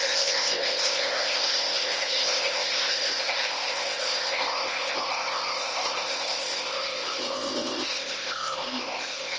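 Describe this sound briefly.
Canister vacuum cleaner running steadily, with a constant whine over its rushing noise.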